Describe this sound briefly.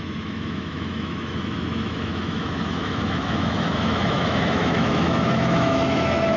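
Tractor engine running steadily under load while driving a McHale F5500 fixed-chamber round baler picking up and baling grass.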